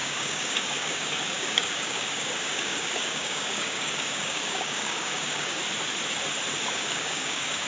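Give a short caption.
Steady sizzling of food frying in hot oil, with scattered small pops.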